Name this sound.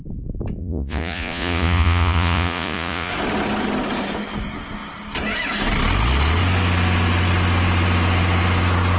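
diesel engine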